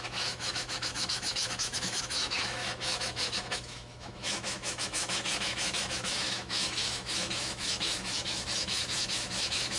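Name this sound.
sandpaper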